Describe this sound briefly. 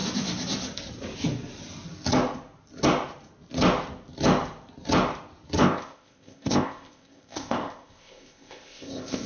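Kitchen knife cutting an onion on a wooden cutting board.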